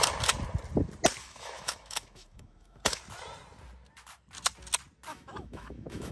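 Shotgun shots fired at targets: several sharp cracks with short echoes, the loudest about a second in and about three seconds in. Wind rumbles on the microphone throughout.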